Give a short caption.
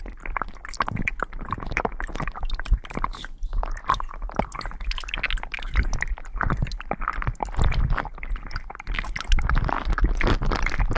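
Slime being squished and worked close to a binaural microphone: a continuous run of wet, sticky crackles and pops. It is an ASMR effect standing in for a tentacle pushed deep into the ear.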